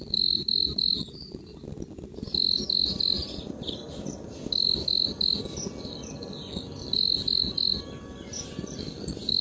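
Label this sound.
cricket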